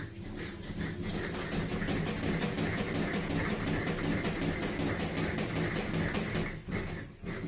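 Panasonic NA-F65G7 top-load washing machine running with a steady low hum and a fast rhythmic knocking clatter. The clatter grows louder about one and a half seconds in and fades near the end. It is the machine's abnormal problem noise.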